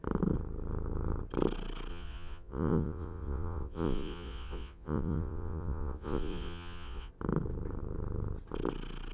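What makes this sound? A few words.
cat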